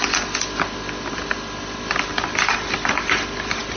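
A hand-mask sachet being torn open: an irregular run of sharp crinkles and crackles from the packet, loudest about three seconds in.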